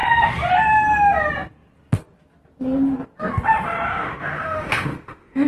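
A rooster crowing twice: a long call of about a second and a half, then a second, longer crow starting about three seconds in. A sharp click comes between them.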